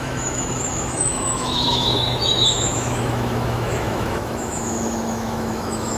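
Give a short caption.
Urban outdoor ambience fading in: birds chirping in short high calls over a steady hum of distant traffic.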